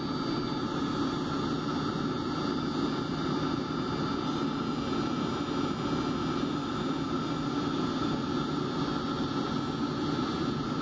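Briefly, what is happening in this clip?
Webasto diesel heater burning at full load: a steady, even combustion roar and blower hum with a thin constant whine on top, holding without change.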